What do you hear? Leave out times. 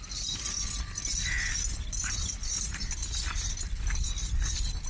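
A herd of goats walking past on a dirt track: many hooves ticking and scuffing in an irregular patter over a steady low rumble, with a few short calls.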